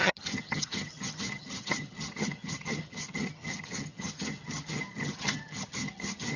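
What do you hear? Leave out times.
Dried red chillies being crushed and ground with a hand-held stone on a flat stone slab (sil-batta).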